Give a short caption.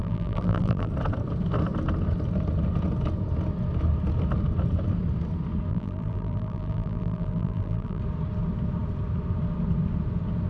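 City street ambience heard while walking.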